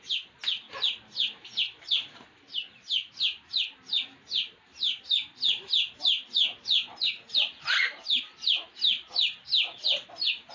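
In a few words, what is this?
chick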